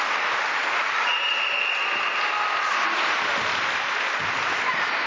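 Spectators applauding steadily, with a brief high steady tone about one and a half seconds in.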